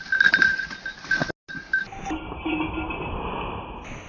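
A small bell on a Brittany spaniel's collar jingles in uneven strokes as the dog pushes through dead branches and bracken, with the brush rustling. After about two seconds the bell stops and only a duller rustling is left.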